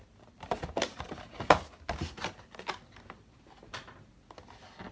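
Irregular light taps and clicks of paper and a cardboard saltine cracker box being handled as the paper is glued onto the box, most of them in the first half.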